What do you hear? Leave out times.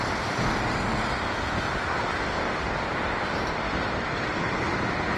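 Double-stack container cars of a Union Pacific freight train rolling past with a steady rumble of wheels on rail.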